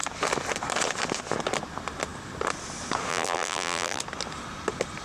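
Self-heating ration pack's plastic bag crinkling and crackling in irregular clicks as it is folded and resealed by hand. Under it, the faint steady hiss of the water-activated heater reacting inside.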